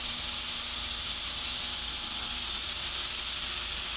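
Steady loud hiss over a low rumble, the constant air and machinery noise of a tobacco conditioning room, with a faint low hum in the first couple of seconds.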